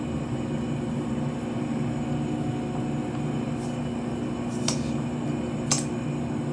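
A couple of sharp clicks from a skincare bottle being handled and dispensed into the hands, over a steady low background hum.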